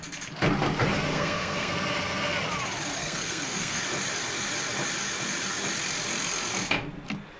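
Luna BBSHD mid-drive motor on a fat e-bike running under the thumb throttle, spinning the rear wheel up to about 10 mph with a steady whine. The motor starts about half a second in, holds steady, and cuts off about six and a half seconds in when the throttle is let go, its sound dying away over the next half second or so.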